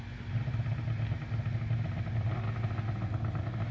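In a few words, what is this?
snowmobile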